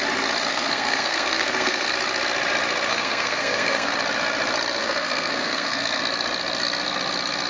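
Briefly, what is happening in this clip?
Zetor tractor diesel engine running hard as the tractor churns through deep mud.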